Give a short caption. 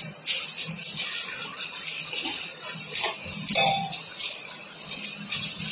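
Oil sizzling on a hot tawa around the edges of a frying Mughlai paratha.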